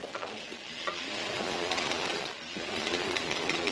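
Jeep Wrangler engine running at low revs as it crawls up a rocky, rutted trail, over gritty crunching and crackling. The engine note comes up more strongly about three seconds in.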